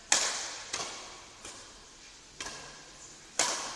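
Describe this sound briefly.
Badminton racquets striking a shuttlecock during a rally.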